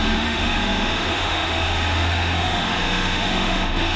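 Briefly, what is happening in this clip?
Hobby stock race car's engine running hard under racing load, heard from inside the car's cabin.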